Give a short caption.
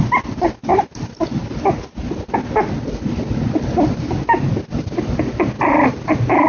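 Whimpering and squeaking of 2½-week-old silky terrier puppies.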